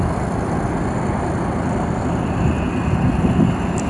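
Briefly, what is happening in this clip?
Small fishing boat's engine running steadily as it motors past, under a constant rush of outdoor noise.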